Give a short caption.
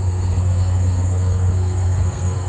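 Insects chirping faintly and steadily.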